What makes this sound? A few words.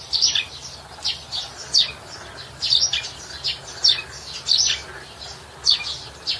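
bird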